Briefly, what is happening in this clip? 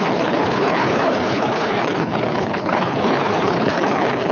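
Ariane 5 rocket at liftoff: its two solid rocket boosters and Vulcain main engine make a loud, steady rumble.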